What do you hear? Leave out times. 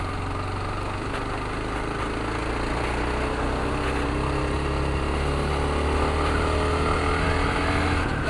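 Dafra Next 300 motorcycle engine running under way, heard from the rider's seat. Its pitch rises and falls several times as the bike accelerates and shifts.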